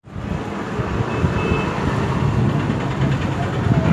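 Steady low background rumble that starts suddenly as the recording begins.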